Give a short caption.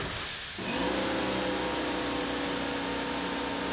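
Electric pressure washer spraying through a 15-degree nozzle.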